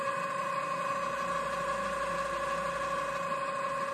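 Mini metal lathe driven by a sewing-machine servo motor, its chuck spinning at a steady speed with an even whine.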